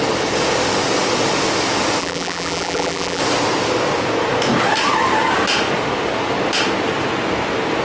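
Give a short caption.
The Corsair 700D case's stock fans run with a steady whirring hum.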